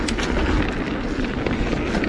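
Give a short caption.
A mountain bike rolling fast down a dirt trail: wind rushing over the microphone and a steady rumble from the tyres and frame, with a few sharp knocks from bumps.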